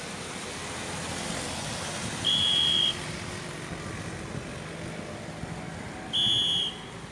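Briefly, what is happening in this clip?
Road traffic passing on a wet road: tyre hiss and engine hum from motorcycles and pickups.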